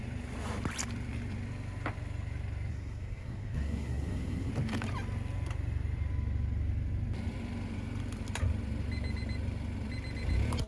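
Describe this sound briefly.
Car engine idling low and steady while its tyre rolls over small plastic objects.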